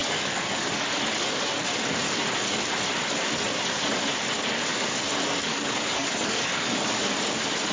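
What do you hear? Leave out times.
Hailstorm heard from inside a glass sunroom: hail and heavy rain beating steadily on the glass doors and roof in a dense, unbroken clatter.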